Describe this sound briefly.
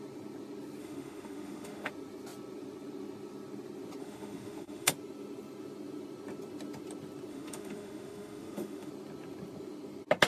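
Metal bar clamps clicking and knocking against a panel of maple and mahogany strips as they are put on and tightened.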